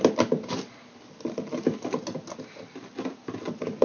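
Rabbits chewing a grass house made of pressed dried grass: irregular runs of quick, crisp crunching clicks, with a short lull about a second in.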